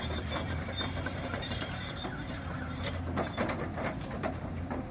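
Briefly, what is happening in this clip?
A Hyundai 480 excavator's rock trencher attachment, its rotating cutter head grinding into stony ground.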